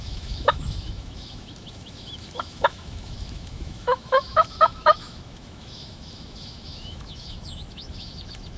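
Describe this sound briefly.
Wild turkey calls.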